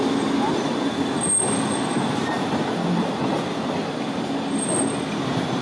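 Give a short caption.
Low-floor articulated PESA Fokstrot tram rolling past on street track, its wheels and running gear rumbling steadily and growing louder as it comes close. A few brief high-pitched wheel squeals come from the curved track.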